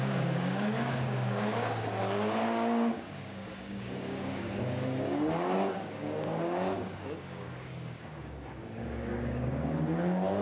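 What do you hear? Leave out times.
Mitsubishi Lancer Evolution's turbocharged 2.0-litre four-cylinder engine revving up and down again and again while the car slides on a flooded skid pan, with the hiss of water spray off the tyres.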